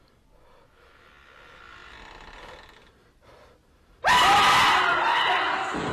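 A sudden, loud scream starts about four seconds in, after a quiet stretch, and slowly fades.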